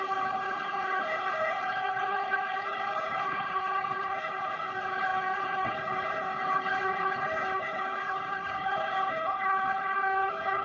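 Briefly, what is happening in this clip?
Italian fire brigade sirens from a Volvo FL 280 pump-tanker and its Defender wildfire unit, sounding continuously as they set off on an emergency call, with truck engine noise underneath.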